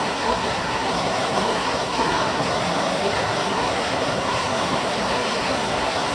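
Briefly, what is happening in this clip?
Shallow river rushing over rocky riffles: a steady, even rush of water.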